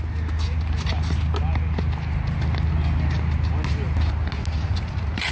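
Basketball bouncing on an outdoor hard court: a string of irregularly spaced sharp bounces as it is dribbled, over a steady low rumble.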